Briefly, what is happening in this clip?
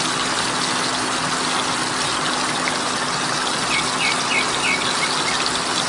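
Hot oil sizzling steadily as battered chicken pieces deep-fry in a wok.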